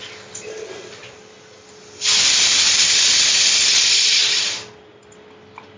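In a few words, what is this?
hiss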